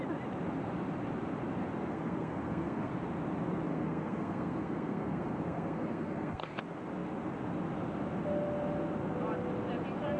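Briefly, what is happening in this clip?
Steady cabin noise of an airliner in flight: engine and airflow noise filling the cabin.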